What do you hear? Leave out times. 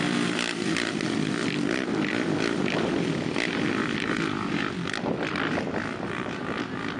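Racing ATV (quad) engines revving and running hard on a motocross track.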